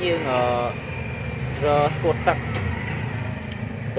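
A man talking in short phrases over a steady low rumble of vehicle noise.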